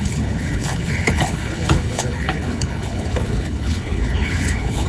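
Large fish knife cutting through a sailfish loin on a wooden chopping block, giving a few scattered sharp knocks, the loudest about two seconds in, over a steady background of market noise.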